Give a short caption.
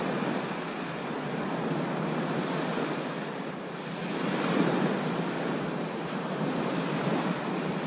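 Small North Sea waves breaking and washing up a sandy beach.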